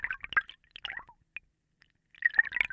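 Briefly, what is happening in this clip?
Scuba ambience.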